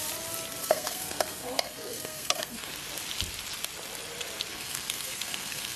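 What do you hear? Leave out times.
Pork belly and minari sizzling in a frying pan over a wood fire, with a steady hiss of frying.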